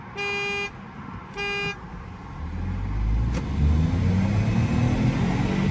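Three short, steady toots about a second apart, like a start countdown. Then, from about two and a half seconds in, a car accelerates hard, its engine and road noise building up and staying loud.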